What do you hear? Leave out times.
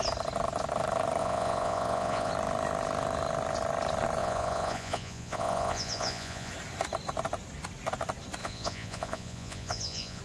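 Wetland wildlife.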